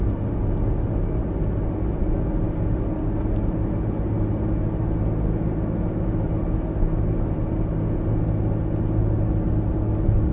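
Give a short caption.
Car driving on a wet road, heard from inside the cabin.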